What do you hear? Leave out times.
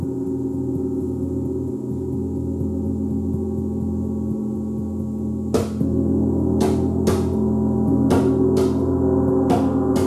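A gong resonating in a dense, sustained wash of many overlapping low tones that slowly swell and ebb.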